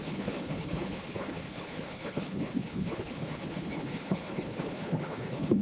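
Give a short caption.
Steam locomotive hauling a train, heard from a coach window: a steady hiss of steam over the running noise of the coaches on the track.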